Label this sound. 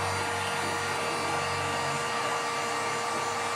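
heat gun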